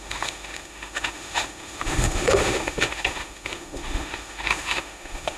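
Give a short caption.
Scattered soft clicks and rustling close to the microphone.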